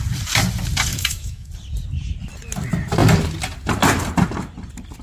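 Several sharp knocks and bangs on a livestock truck carrying cattle, the loudest two about three and four seconds in, over a low rumble.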